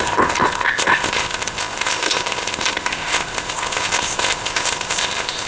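Utensils and ingredient containers being handled while crepe batter ingredients are measured out: a quick run of about six sharp clinks in the first second, then scattered clicks and crinkling.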